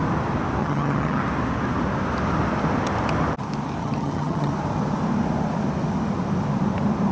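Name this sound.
traffic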